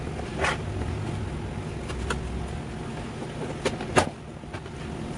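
Scattered clicks and knocks from handling a SodaStream Fizzi soda maker while it is being put together, over a low steady hum. One sharp knock a little over three and a half seconds in is the loudest.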